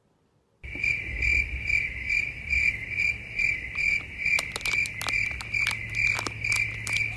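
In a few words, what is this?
chirping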